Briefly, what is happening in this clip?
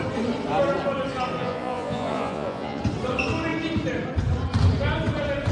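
A basketball bouncing now and then on a wooden sports-hall floor, with the voices of players and spectators echoing in the hall.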